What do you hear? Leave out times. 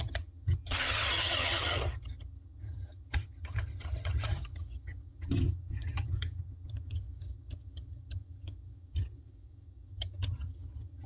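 Hands working on a gas nail gun on the bench.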